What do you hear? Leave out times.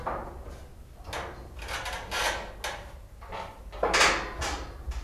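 A series of irregular scuffs and rustles, each short.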